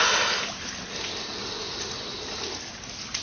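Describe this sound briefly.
Steady trickling of water over a waterlogged tunnel floor.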